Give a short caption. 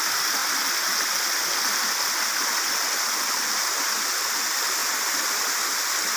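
Waterfall water rushing in a steady, even roar that does not change.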